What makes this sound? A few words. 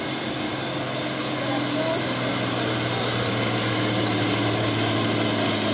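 dump truck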